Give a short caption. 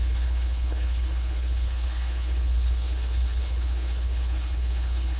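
A steady low hum with a stack of steady overtones above it, unchanging in level.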